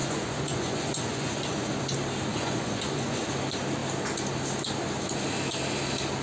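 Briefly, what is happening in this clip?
A person chewing rice and curry eaten by hand, close to the microphone.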